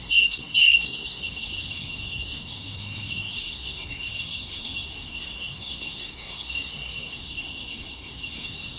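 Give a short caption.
Many songbirds singing together in a dense, continuous chorus of rapid chirps and trills.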